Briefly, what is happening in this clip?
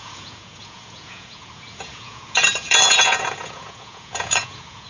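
Stainless steel bowl clattering and scraping on concrete as a kitten pushes its head into it.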